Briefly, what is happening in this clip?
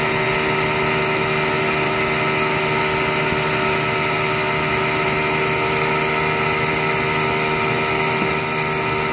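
Yamaha 200 hp two-stroke V6 outboard motor running steadily at high speed, with a constant engine note over the rush of the boat's wake and spray.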